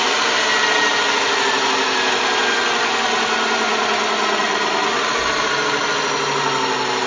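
Simulated truck diesel engine sound from an ESP32 RC sound controller, its revs falling steadily as the software-simulated Allison automatic transmission downshifts.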